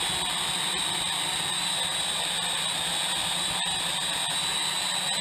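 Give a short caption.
Hexacopter's electric motors and propellers running, heard close up from its onboard camera.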